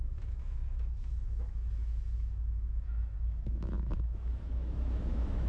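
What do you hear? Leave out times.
Steady low rumble of a passenger ferry's engines running while under way.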